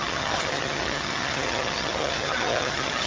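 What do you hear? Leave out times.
Car engine running at low speed under steady street noise.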